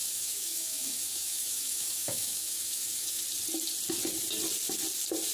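Sliced onions sizzling steadily as they fry in hot Dalda (vanaspati ghee) in a metal pot. About three and a half seconds in, a spatula starts stirring them, knocking and scraping against the pot several times.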